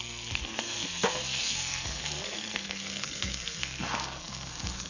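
Hot oil sizzling in a cast iron skillet over a wood-burning rocket stove, with a few sharp clicks and scrapes of a cooking utensil.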